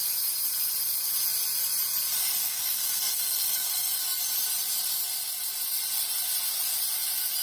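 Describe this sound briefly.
Hand-held angle grinder running continuously with its disc against the steel eye of a hydraulic jack's cylinder, a steady high whine.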